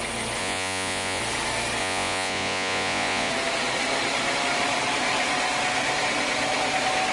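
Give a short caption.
Band sawmill running, its band blade cutting lengthwise through a large squared timber with a steady mechanical drone and hiss.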